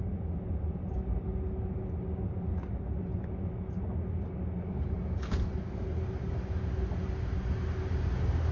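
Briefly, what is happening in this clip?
Low, steady running rumble of a Caledonian Sleeper Mark 5 carriage on the rails, heard from inside the car, with scattered light ticks.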